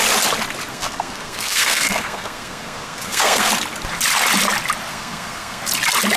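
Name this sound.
water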